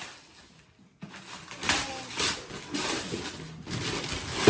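Wrapping paper being torn and crumpled as gifts are unwrapped: a string of uneven ripping and rustling noises that starts about half a second in, with a louder rip near the end.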